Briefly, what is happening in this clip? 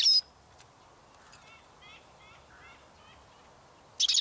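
European goldfinch calling.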